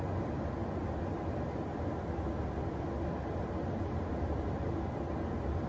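Steady, deep roar of engine and airflow noise inside a KC-135 Stratotanker's boom pod in flight, with the refueling boom connected to an F-16.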